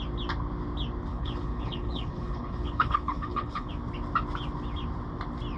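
Easter Egger hens clucking, with short high calls about twice a second and a quicker run of clucks around two and a half seconds in.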